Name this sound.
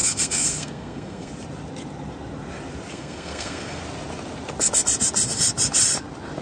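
scratching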